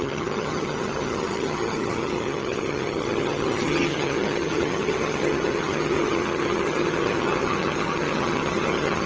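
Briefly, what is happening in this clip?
Komatsu tracked excavator's diesel engine running under hydraulic load as it climbs onto a flatbed truck.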